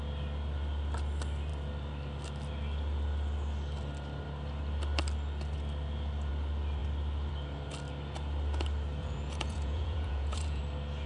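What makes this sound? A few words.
bird feeder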